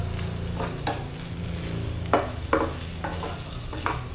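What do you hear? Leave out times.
A wooden spatula stirring and scraping shredded chicken strips around a nonstick frying pan, with irregular taps and scrapes against the pan over a low sizzle of the meat frying in butter and oil.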